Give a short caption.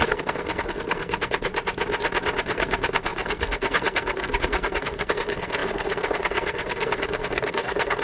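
A chocolate bar being grated on a stainless steel box grater.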